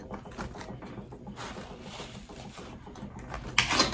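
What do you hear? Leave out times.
Small food tin being handled and opened: light clicks and fumbling.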